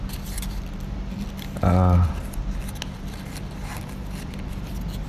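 Small folded paper slip being unfolded by hand: faint, scattered paper crinkles and light crackles over a low steady hum.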